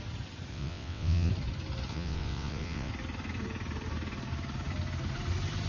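Low, steady rumble of car engines and road noise from vehicles moving slowly in a caravan, with a brief louder swell about a second in.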